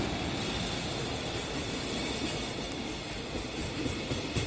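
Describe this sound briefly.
Container freight train hauled by an EF210 electric locomotive running through a station at speed.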